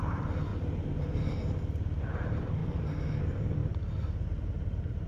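Motorcycle engines running at low speed, a steady low rumble.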